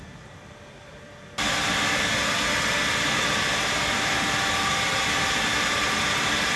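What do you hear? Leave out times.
Stationary EN57AL electric multiple unit's onboard equipment running, heard close beside the car: a loud, steady whooshing hiss with a constant hum of several tones.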